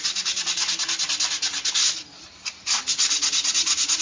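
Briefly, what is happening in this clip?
Sandpaper rubbed back and forth by hand over wood, a dry scratching in quick strokes.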